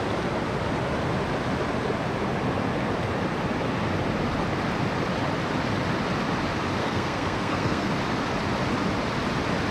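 Shallow river running high, rushing steadily over rocks and a low weir: an even, unbroken noise of flowing water.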